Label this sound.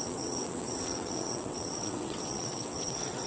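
cricket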